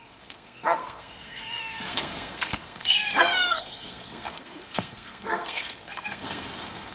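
Serval cats calling with high, downward-sliding chirps and meows, several overlapping about one and a half and about three and a half seconds in, with a few short sharp sounds in between.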